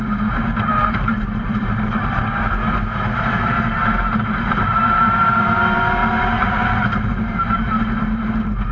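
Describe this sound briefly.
Rally car engine heard from inside the caged cockpit at speed: a loud, steady drone with the revs rising and falling over and over as the driver accelerates, lifts and changes gear.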